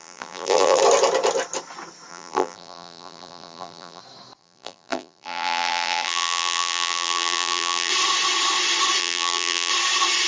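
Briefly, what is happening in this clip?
Metal tools and parts clinking and being handled at a benchtop milling machine, with a few short, louder bursts of handling noise.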